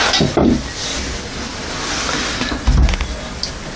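Several short knocks and clatters in the first second, a soft rustle, then a duller thump about three seconds in: light bumps and handling noise at a wooden baking table.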